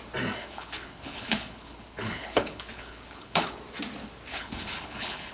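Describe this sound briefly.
Sheetrock knife scraping and cutting through old caulking around a metal AC wall housing: irregular scrapes, clicks and light knocks as the blade digs in and breaks the caulk loose.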